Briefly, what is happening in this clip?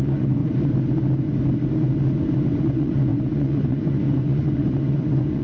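Inside the cabin of a Boeing 757-300 in flight: the steady drone of its engines and the airflow over the fuselage, with a faint steady hum above it.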